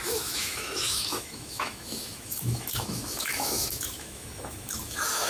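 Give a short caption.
A person eating peri peri chicken close to the microphone: soft chewing with scattered wet mouth clicks and smacks, a few a little louder than the rest.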